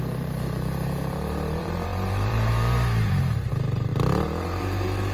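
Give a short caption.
Enduro dirt bike engines revving in repeated rising and falling bursts, the throttle worked hard to drive up a steep, slippery mud-and-rock climb.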